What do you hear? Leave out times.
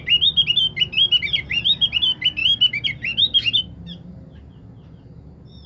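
Female opyor bird calling to the male.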